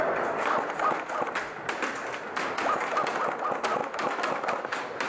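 Airsoft gunfire and BB hits: many sharp, irregularly spaced clacks, several a second, after a steady rushing noise dies away in the first half second.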